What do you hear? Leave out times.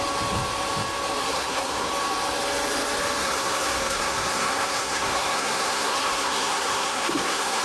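A small motor running steadily: an even hiss with a constant whine over it.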